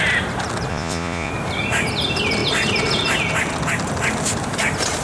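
Wood ducks calling: a short hoarse squeal at the start and again near the end, and a quick run of high, falling peeps in the middle.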